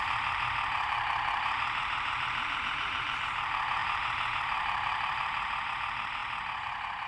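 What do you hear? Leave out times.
Simulated Unimog truck engine sound from a Servonaut SM3 sound module, played through the RC truck's small on-board speaker. Its pitch rises and falls with the throttle.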